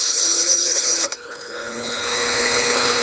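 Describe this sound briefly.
Dremel rotary tool with a cut-off wheel running, its motor whine sagging and wavering in pitch as the wheel is pressed against a small metal RC car drive shaft to cut it in half.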